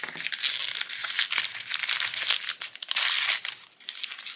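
Thin foil blind-bag wrapper being crinkled and torn open by hand, a dense run of sharp crackles with a louder burst about two and a half seconds in. A sharp click right at the start as the plastic container comes apart.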